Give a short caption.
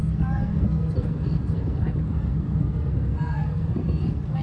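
Steady low drone of a vessel's engine, with wind buffeting the microphone on the open deck.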